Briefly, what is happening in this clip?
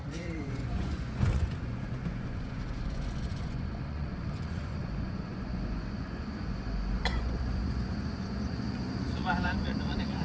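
Car engine and road noise heard from inside the cabin while driving, a steady low rumble with a few brief knocks.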